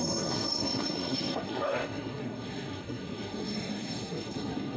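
Vintage electric tram (Adelaide F1 class car 282) running on its rails. A high, steady wheel squeal lasts for about the first second and a half over the rolling rumble, a short pitched note sounds about two seconds in, and then the running sound grows quieter.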